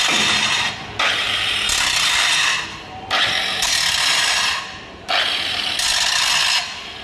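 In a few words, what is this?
angle grinder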